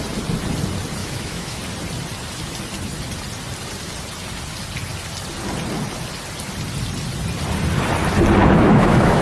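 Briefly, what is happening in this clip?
Steady heavy rain with thunder.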